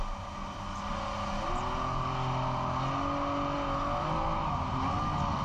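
Yamaha SuperJet stand-up jet ski's three-cylinder four-stroke engine running under way, with rushing wind and water spray over it. About one and a half seconds in, the engine note comes up stronger and shifts in pitch as the ski accelerates through a turn.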